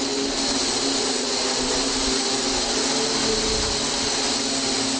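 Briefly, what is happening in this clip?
A 450-size X8 multirotor, a quadcopter converted to eight motors, hovering: a steady buzz of electric motors and propellers, with several held humming tones over a hiss.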